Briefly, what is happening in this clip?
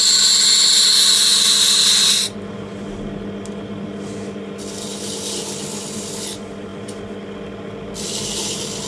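Homemade bench grinder powered by a washing-machine motor, humming steadily as it spins a grinding wheel and a wire brush wheel.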